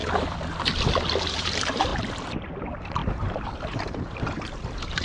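Paddle strokes dipping and splashing in lake water around a packraft, with a low steady hum that stops about two seconds in.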